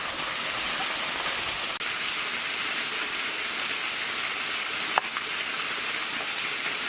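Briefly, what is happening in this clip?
Steady rush of a small waterfall splashing into a pool.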